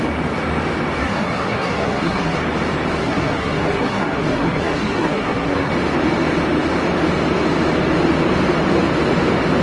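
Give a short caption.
Train running on the rails.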